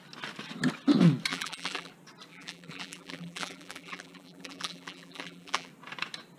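Scattered clicks and light rattles of small plastic and metal parts as a taken-apart LCD projector's power board and wiring are handled and pulled loose. There is a brief grunt-like voice sound about a second in.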